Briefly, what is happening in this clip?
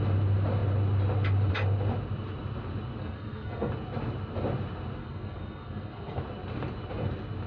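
Diesel locomotive engine drones steadily as the train rolls slowly through the station.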